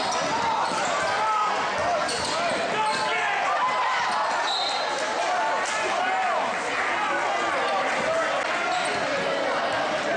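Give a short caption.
Basketball being dribbled and bounced on a hardwood gym floor during play, with short sharp clicks through a steady, echoing babble of voices from the benches and crowd.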